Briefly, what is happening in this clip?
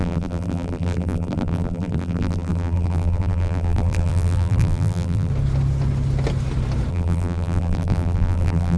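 Vehicle engine and cab noise heard from inside while driving a rough, muddy dirt track, a steady low hum whose pitch shifts a few times. Occasional short clicks and rattles over it.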